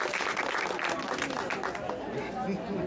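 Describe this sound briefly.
Spectators clapping together with crowd chatter.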